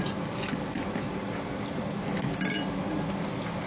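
Wooden chopsticks clicking and scraping against a ceramic rice bowl while eating, with a few sharp clinks, the loudest cluster about two and a half seconds in.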